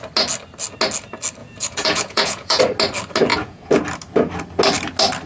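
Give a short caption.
Socket ratchet wrench with a 10 mm socket clicking in irregular runs of sharp ticks while working the carburetor mounting nuts on a Honda HR215 lawnmower.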